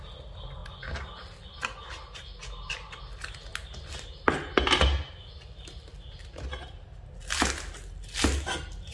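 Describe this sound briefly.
A steel cleaver knocking, scraping and clacking on a plastic cutting board in scattered single strikes.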